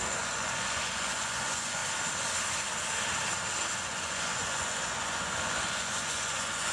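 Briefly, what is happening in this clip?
Bell 412 helicopter running on the ground with its rotors turning: its twin turbine engines give a steady whine with a thin high tone over the rush of the rotors, holding an even level throughout.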